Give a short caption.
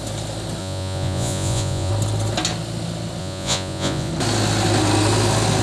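Diesel engines of a JCB 3DX backhoe loader and a farm tractor running steadily in a loud, even drone, with a few sharp knocks.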